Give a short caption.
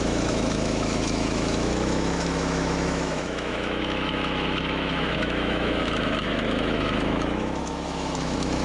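Small gasoline engine of a walk-behind wing mower running steadily while mowing grass on a rice-paddy levee. Its note shifts a few times along the way.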